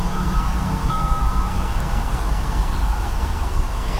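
Wind chimes ringing in gusty wind: a few clear single tones, two of them held for about a second, then shorter higher pings. Wind rumbles on the microphone throughout.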